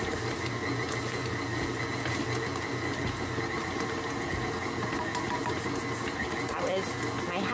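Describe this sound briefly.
KitchenAid tilt-head stand mixer running steadily on speed 2, its dough hook kneading stiff pizza dough: an even motor hum and whine, with a few light knocks now and then.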